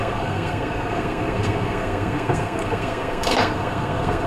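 Steady low background hum with a single sharp click about three and a half seconds in, as a wire connector is pushed onto a CRT TV's main circuit board.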